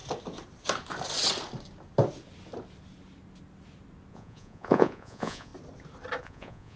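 A rustle, then a few soft knocks and thuds, the loudest pair about four and a half seconds in.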